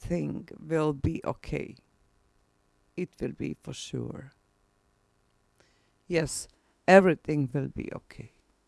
Sound effects > Human sounds and actions
Everything will be okay
for free use.
vocal, english, speak, okay, voice, text, talk, woman, everything, female, girl